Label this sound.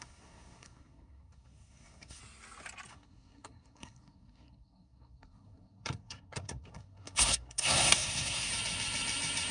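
cordless drill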